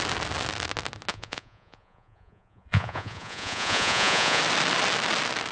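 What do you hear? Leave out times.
Aerial firework shells with crackling effects: a dense crackle fading into a few separate pops.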